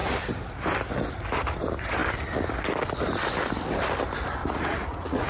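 Footsteps of a person walking on snow-covered ground, a steady series of soft strikes at walking pace.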